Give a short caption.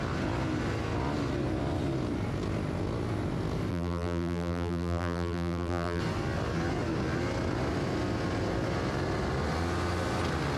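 Racing dirt bike's engine heard up close from the bike itself, revving hard and rising and falling in pitch as the rider works the throttle and gears, with other bikes running nearby.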